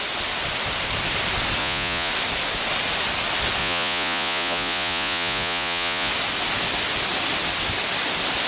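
A thin waterfall pouring down a rock face: steady rushing water that fades in at the very start and then holds even.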